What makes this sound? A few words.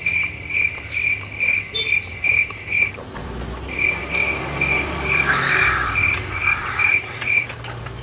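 cricket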